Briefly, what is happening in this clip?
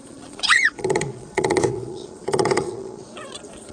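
A hammer driving fence staples over woven wire into a wooden fence post: about eight irregularly spaced strikes, each ringing briefly through the wire.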